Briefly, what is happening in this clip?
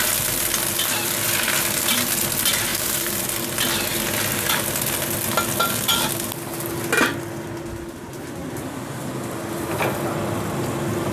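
Shredded cabbage and carrot sizzling as they are stir-fried in a carbon-steel wok, the metal spatula scraping and clinking against the wok.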